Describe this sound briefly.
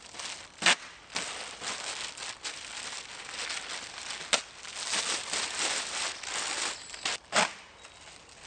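Bubble wrap being handled and torn off a tent frame: crinkling and tearing plastic.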